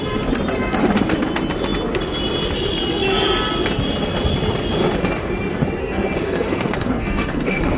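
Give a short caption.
A flock of fancy pigeons in a loft cooing together, a continuous chorus of many overlapping coos.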